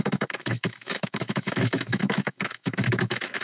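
Fast typing on a computer keyboard: a quick run of keystrokes with two brief pauses.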